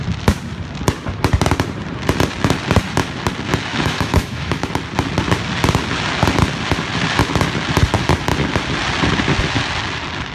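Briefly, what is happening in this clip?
Fireworks display.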